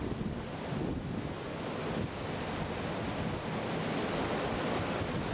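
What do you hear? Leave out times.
Surf washing on a beach, with wind buffeting the microphone.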